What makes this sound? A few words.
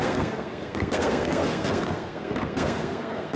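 firework cake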